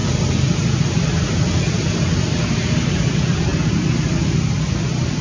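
Steady low rumble with an even hiss over it, with no distinct calls or knocks.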